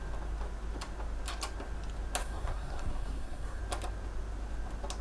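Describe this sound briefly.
Light, irregular clicks and ticks of small screws being turned by hand to fasten a VGA connector to a computer's slot back plate, metal on metal and plastic.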